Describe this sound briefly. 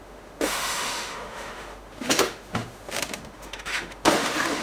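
Packaging being handled and opened by hand.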